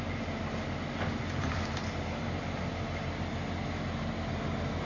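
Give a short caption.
Volvo crawler excavator's diesel engine running steadily, with cracking, snapping and crunching as its bucket tears through shrubs and demolition debris.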